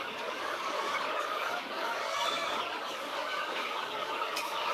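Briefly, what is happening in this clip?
A flock of chickens clucking and calling, many birds overlapping in a steady chatter.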